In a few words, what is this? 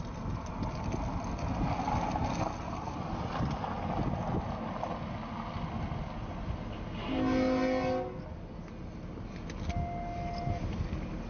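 train horn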